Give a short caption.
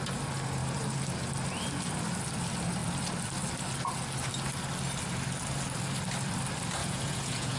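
Canned tomato sauce and Rotel pouring from upturned cans into a large enamel stockpot of seasoned chili meat, over a steady background hiss and low hum.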